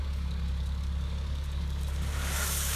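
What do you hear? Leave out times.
Ford F650 dump truck's engine running with a steady low hum as the truck creeps forward.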